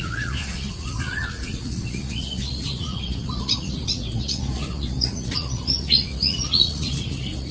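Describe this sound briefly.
Small birds chirping over and over in short quick notes, over a steady low rumble.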